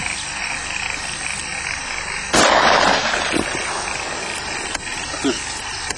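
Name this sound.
shotgun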